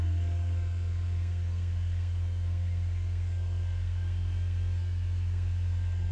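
2012 Honda Accord's four-cylinder engine held steady at about 2,500 rpm, running evenly with a constant deep hum. It is a normal, healthy-running engine.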